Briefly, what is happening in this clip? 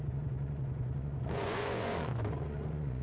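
Harley-Davidson Street 750's liquid-cooled 750 cc V-twin idling steadily through its stock exhaust.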